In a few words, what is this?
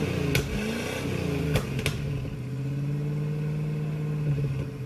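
truck engine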